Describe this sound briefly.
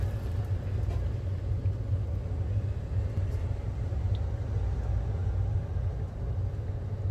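Hotteok frying in shallow oil, a steady sizzle over a continuous low rumble.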